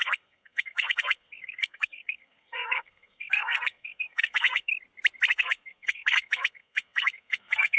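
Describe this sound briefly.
Quail calling.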